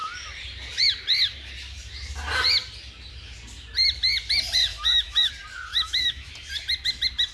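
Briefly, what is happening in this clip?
Parrots chirping: a few single short, arched chirps.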